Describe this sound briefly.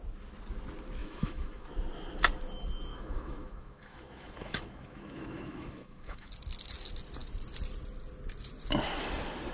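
Insects buzzing steadily.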